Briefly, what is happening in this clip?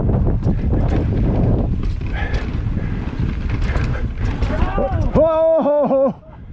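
Mountain bike descending a rocky dirt singletrack at speed: steady wind noise on the microphone, with constant rattling and knocks from tyres and frame over rocks and roots.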